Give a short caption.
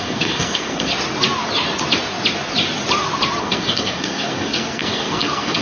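Birds chirping and calling.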